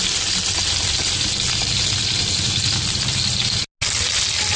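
Semolina-coated pomfret shallow-frying in oil on a tawa: a steady sizzling hiss that cuts out briefly about four seconds in.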